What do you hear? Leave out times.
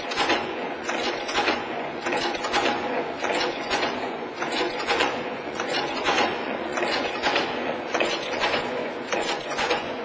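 V-bending wire forming machine running.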